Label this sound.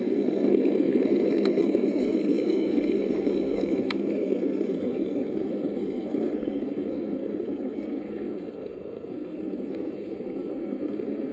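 RC sound module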